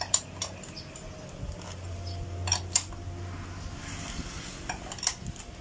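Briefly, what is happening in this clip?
Scattered metallic clicks and clinks of a Y-shaped socket wrench working the bolts that clamp a new motorcycle front fork, with a couple of brief scraping sounds.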